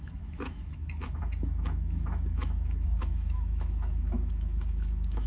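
Light clicks and taps of lacquered tableware being handled and set down on a wooden table, scattered and irregular, over a steady low hum that grows louder about one and a half seconds in.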